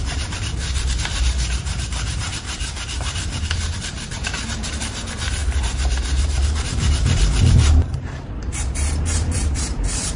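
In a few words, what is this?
chain brush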